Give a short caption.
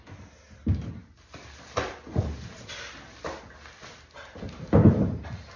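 A man breathing hard in short, irregular exhalations and vocal sounds between lifting sets.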